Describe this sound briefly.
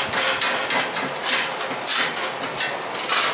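A welded steel grill stand of 1/8-inch 2x2 angle iron clanking and rattling as the air-tank grill on top is rocked back and forth.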